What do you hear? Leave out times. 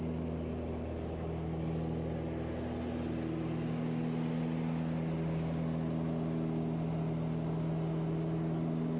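Propeller aircraft engine drone heard inside the cabin in flight: a steady hum at one constant pitch over a rushing noise.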